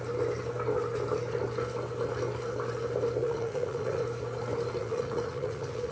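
Bathroom sink tap running steadily into the basin, over a low steady hum.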